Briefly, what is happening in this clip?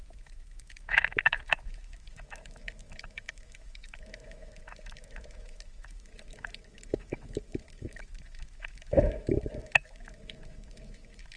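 Underwater reef sound picked up by a camera in its waterproof housing: a steady muffled wash of water with many scattered sharp clicks.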